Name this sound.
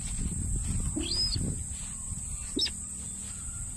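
footsteps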